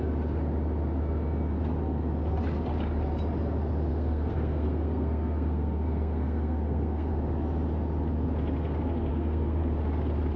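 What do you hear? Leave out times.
Bobcat E26 mini excavator's diesel engine running steadily under load, heard from the operator's seat, with scattered knocks from the bucket working dirt and rock during backfilling.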